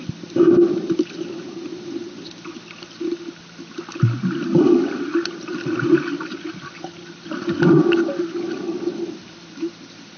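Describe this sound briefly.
Underwater recording through a submerged camera.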